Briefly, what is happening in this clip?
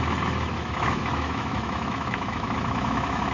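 Hino truck's diesel engine idling steadily.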